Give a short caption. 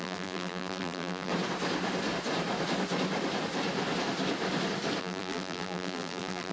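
Battery-powered toy trains running on plastic track: a steady electric-motor whirr with rapid clicking of the wheels over the track.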